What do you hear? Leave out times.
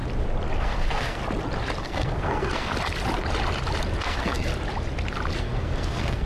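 River water flowing steadily, with irregular sharp clicks and knocks throughout.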